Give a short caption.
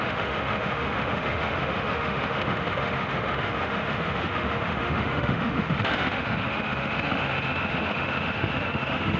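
Tugboat's diesel engine running steadily, its note shifting several times as the engine speed is changed while manoeuvring to come alongside a barge.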